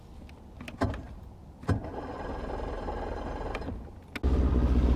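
Bass boat outboard motor being started with the key: a couple of clicks, about two seconds of electric starter cranking, then the engine catches a little after four seconds in and runs steadily.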